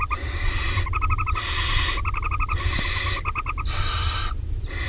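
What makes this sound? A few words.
barn owl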